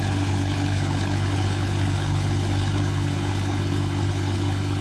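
Tractor engine running at a steady speed, a constant low drone, as the tractor puddles a flooded paddy field.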